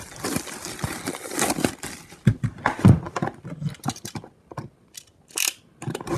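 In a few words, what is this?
shrink wrap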